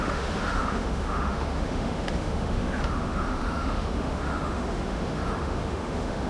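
A bird calling over and over: short, arched calls in quick runs, over a steady low rumble.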